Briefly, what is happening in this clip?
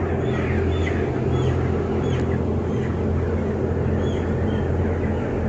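A crowd of chickens peeping, many short falling high calls overlapping, over a steady low machine hum from the ventilation equipment.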